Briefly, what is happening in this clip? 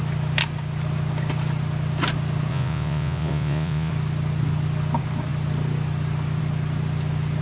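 Small electric motor of a rotating mirrored display turntable running with a steady low hum, with a few faint clicks scattered through.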